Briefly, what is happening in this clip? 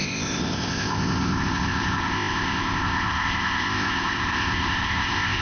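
Heavy diesel dump trucks, one a Hino, running loudly under load as they climb past at low speed.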